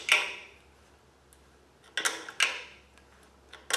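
Sharp metal clinks of a crescent wrench working the nut on a homemade threaded-rod balancer installer, three pairs of clicks a couple of seconds apart, as the nut is turned to draw the harmonic balancer onto a small-block Chevy 350's crankshaft.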